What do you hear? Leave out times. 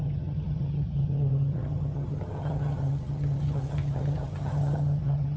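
Leitner detachable six-seat chairlift running through its bottom station.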